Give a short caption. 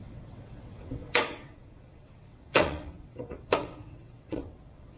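Sharp metallic clicks and snaps at irregular intervals.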